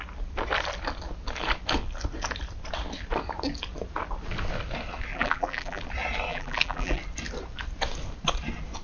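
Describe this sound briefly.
A person chewing and biting food close to the microphone, with many small wet clicks and a few louder bursts.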